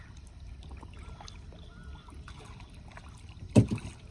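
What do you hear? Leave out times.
Water trickling and sloshing as a fishing net is worked over the side of a small boat.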